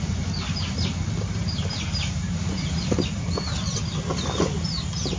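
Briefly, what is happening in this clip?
Birds chirping: short, high, falling chirps in quick groups of two to four, repeating over a steady low rumble.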